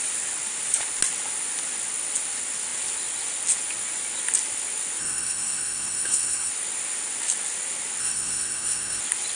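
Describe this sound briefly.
Steady high-pitched chorus of insects in a marsh, with a few scattered sharp clicks.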